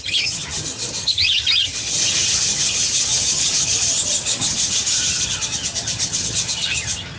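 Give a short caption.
A flock of caged budgerigars chattering and chirping without a break, a dense mix of short warbles and chirps.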